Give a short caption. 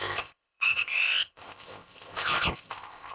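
Frog croaking: short calls that rise in pitch, in quick runs of two to four, repeated again and again. A couple of sharp knocks come in between.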